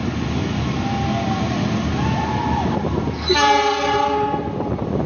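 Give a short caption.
Indonesian diesel locomotive horn blowing three blasts.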